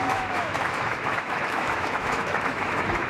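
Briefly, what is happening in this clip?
Audience applauding.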